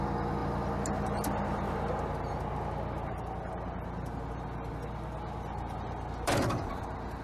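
The Detroit Diesel 6V92 two-stroke V6 diesel of a 1955 Crown Firecoach fire engine idling steadily, then a cab door slams shut about six and a half seconds in.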